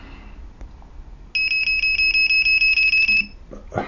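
Magic Finder Bluetooth key-finder tag's buzzer giving a rapid, high beeping, about seven beeps a second, starting about one and a half seconds in and lasting about two seconds. It sounds as the restarted app reconnects to the tag, a sign that all is well.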